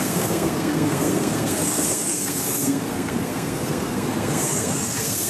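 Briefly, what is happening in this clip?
Kintetsu electric express train running past into the station.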